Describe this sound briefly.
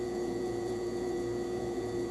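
Oven running while baking: a quiet, steady electrical hum made of several held tones.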